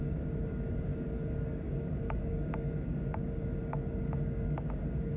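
Inside the cabin of a Boeing 737-800 rolling on the ground: the CFM56 turbofans' steady low rumble with a held hum, and a run of about eight sharp clicks in the second half.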